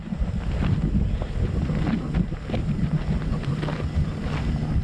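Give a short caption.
Wind buffeting the microphone of a dog-worn GoPro harness camera, a loud low rumble, with irregular scuffs and crackles as the dog trots on a dirt trail.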